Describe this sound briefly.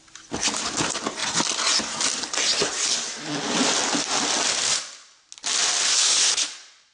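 Cardboard box flaps being torn open and plastic bags of Lego pieces rustling and crinkling, with scattered sharp clicks.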